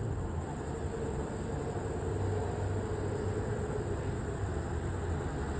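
Diesel train engine running with a steady low hum.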